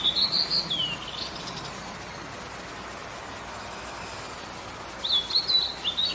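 Blue-and-white flycatcher singing: two short phrases of high, quickly changing notes about five seconds apart. The first phrase rises and then falls away; the second is a quick run of sharp notes.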